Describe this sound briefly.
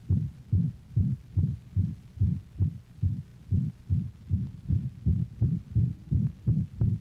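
A dog's heart heard through a stethoscope with mitral insufficiency.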